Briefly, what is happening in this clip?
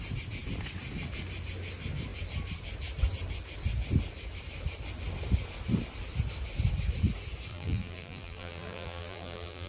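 A chorus of cicadas in the pine trees.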